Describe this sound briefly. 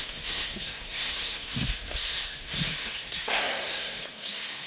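Stiff-bristled broom scrubbing the wet, soapy concrete wall of a water tank in rapid repeated strokes.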